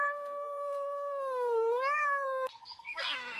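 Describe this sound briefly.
A string of different animal calls one after another, opening with a short horse whinny and a few clicks. A long, steady pitched call follows.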